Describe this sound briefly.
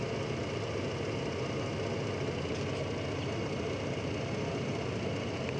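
Chevy S-10 pickup engine idling steadily.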